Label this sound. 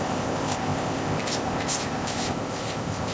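brush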